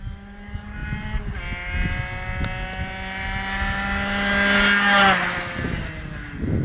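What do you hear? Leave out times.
Gilardoni-tuned Aprilia RS two-stroke motorcycle going by at full throttle.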